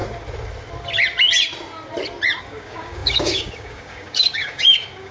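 Budgerigars in an aviary giving short, sharp chirps and squawks, several in a row at irregular intervals.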